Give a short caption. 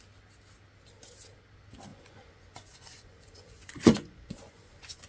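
UNO playing cards being handled by hand: scattered light clicks and taps as cards are picked up and laid down, with a few louder knocks spread through.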